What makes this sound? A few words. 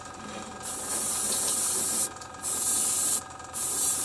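airbrush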